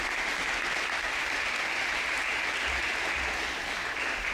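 A small seated audience applauding, with separate claps audible at first, dying away near the end.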